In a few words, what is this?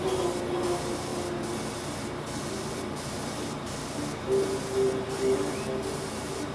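airbrush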